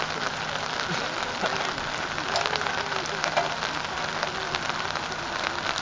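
Light rain pattering close to the microphone: a steady hiss with scattered small ticks. Faint distant voices call out from the soccer field.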